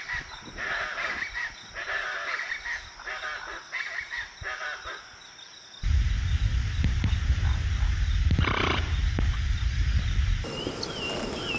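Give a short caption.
Wild outdoor animal sounds in changing sections.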